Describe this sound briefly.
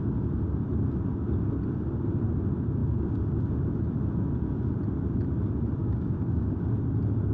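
Cabin noise inside a Bombardier Dash 8 Q400 on final approach: the steady low drone of its turboprop engines and propellers.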